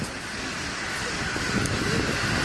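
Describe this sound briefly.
Street ambience.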